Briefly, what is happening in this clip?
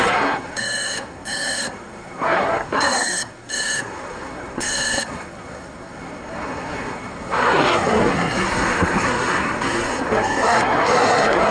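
Airflow buffeting an action camera's microphone in paraglider flight.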